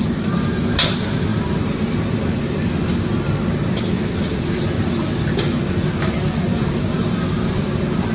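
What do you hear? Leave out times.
A metal ladle clangs and scrapes against a wok during stir-frying over high-pressure gas wok burners, which keep up a steady low rush.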